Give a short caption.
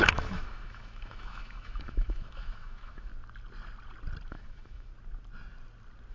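Water sloshing and gurgling against a small boat's hull, with a low steady hum underneath.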